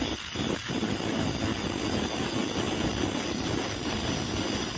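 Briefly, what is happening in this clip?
Electric angle grinder grinding the steel end of a joggled rail fish plate, a steady harsh grind that wears down the shiny wear marks on the plate's bearing face.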